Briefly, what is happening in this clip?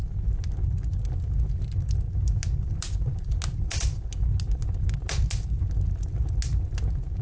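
Wood fire crackling, with irregular sharp pops over a steady low rumble.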